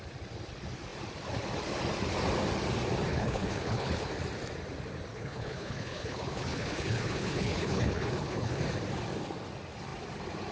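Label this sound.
ocean waves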